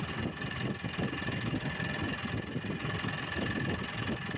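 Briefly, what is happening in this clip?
Small boat engine idling steadily, with a steady high tone over a busy, fluttering low rumble.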